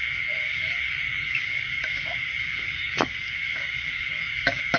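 Steady, high-pitched chorus of night insects chirring in a continuous drone, with a few sharp clicks in the second half.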